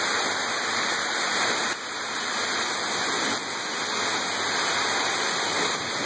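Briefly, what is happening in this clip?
Heavy thunderstorm rain pouring steadily onto pavement and cars.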